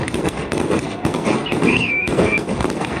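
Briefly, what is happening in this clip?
Multi-shot fireworks cake firing a rapid volley from the ground, a dense run of pops and crackling star bursts without a break.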